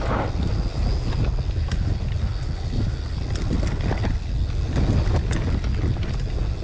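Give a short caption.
Mountain bike being ridden over a rough dirt trail.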